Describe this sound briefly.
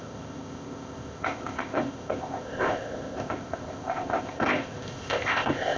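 Plastic Lego bricks clicking and knocking as hinged parts of a small brick-built model are folded and pressed into place: a series of sharp, irregular clicks.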